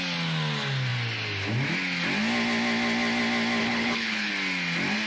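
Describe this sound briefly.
MG ZS's Rover K-series four-cylinder engine, breathing through an open cone induction filter, revved by hand at the throttle.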